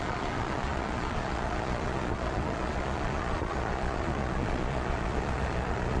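V-22 Osprey tiltrotor flying overhead: a steady rush of proprotor and turboshaft engine noise with a fast low throbbing.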